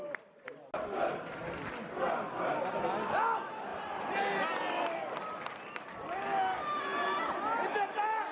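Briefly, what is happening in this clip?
Football supporters singing a chant together, clapping in time.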